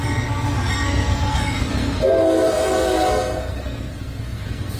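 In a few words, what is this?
train horn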